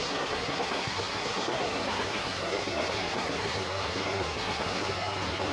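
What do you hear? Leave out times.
Diesel-hauled container freight train passing.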